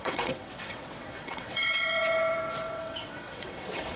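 A few light clicks, then about two seconds in a metal dish is struck once and rings out, fading over about a second and a half.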